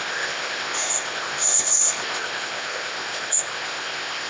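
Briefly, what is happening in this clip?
Cedar waxwings giving high, thin, lisping calls: short single notes scattered throughout.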